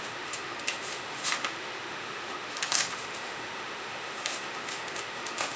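Clear plastic strawberry clamshell and its thin plastic wrapping crinkling and clicking as hands open and handle it: scattered short crackles, loudest about two and a half seconds in, over a faint steady hiss.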